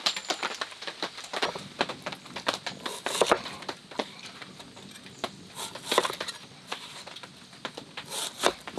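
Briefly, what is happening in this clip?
A heavy cleaver cutting through an Asian pear on a wooden board, with several sharp knocks as the blade meets the wood, over continuous light crackling.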